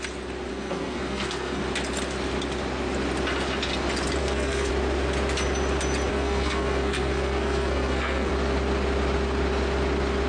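Engine crusher running with a steady low hum and drone, and scattered clicks and rattles as crushed engine fragments drop down the discharge chute into a metal pallet box.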